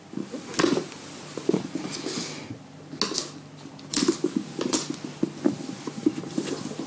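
Cats pouncing after a laser dot: a few sharp knocks and a scatter of soft pattering paw-falls and scrabbles, busiest in the second half.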